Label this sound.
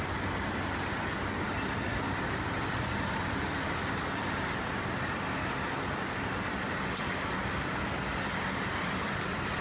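traffic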